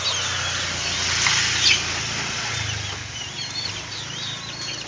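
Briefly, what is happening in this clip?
A cage of young chickens peeping, many short high cheeps overlapping.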